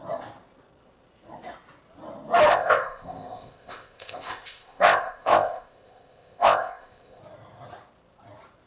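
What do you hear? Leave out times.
Shetland sheepdogs (shelties) barking.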